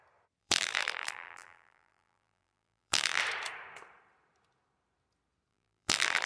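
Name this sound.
rifle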